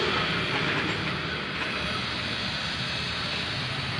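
Machinery running steadily with a low hum while the air-conditioning system is charged with freon.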